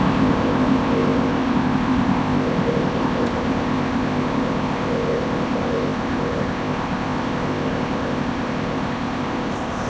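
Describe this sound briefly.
Caledonian Sleeper train, a Class 92 electric locomotive hauling sleeper coaches, rolling slowly along the platform.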